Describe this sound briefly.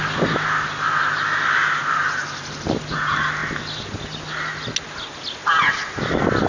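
A crow-family bird caws over and over in runs of short harsh calls.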